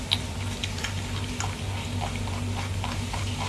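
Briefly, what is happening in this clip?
Dog lapping milk from a stainless-steel bowl: a quick run of wet clicking licks.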